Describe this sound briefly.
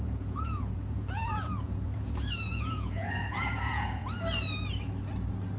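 Very young kittens mewing and crying: many short, high, thin cries from several kittens in quick succession, over a steady low hum.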